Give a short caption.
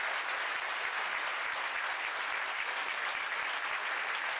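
Large audience applauding, a steady even clapping.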